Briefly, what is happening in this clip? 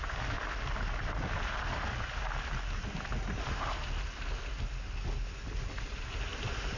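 Wind buffeting the microphone of a camera on a moving mountain bike, a steady low rumble. Over it come surges of tyre and trail noise on a dirt singletrack, with a few light clicks and rattles from the bike.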